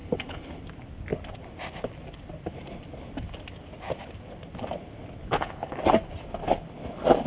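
Footsteps crunching on a loose gravel and rock trail, faint at first and then a steady walking stride of crunches in the second half.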